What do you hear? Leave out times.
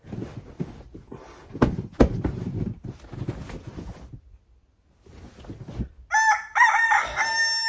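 Bedding rustling as someone tosses and turns in bed.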